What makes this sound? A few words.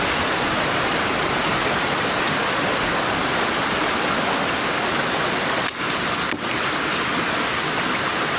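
hatchet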